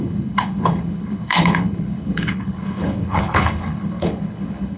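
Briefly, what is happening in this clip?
Irregular light plastic clicks and taps from handling a toy walkie-talkie's case and battery cover, a few of them sharper and louder.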